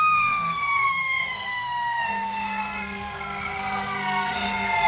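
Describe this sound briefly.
Several fire truck sirens sounding at once as the trucks pass in a line.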